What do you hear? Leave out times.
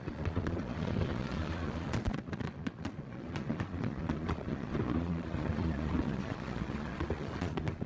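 Aerial fireworks display going off continuously.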